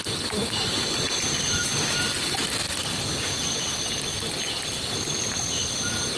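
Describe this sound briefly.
Shallow stream water trickling under a steady high-pitched chorus of night insects.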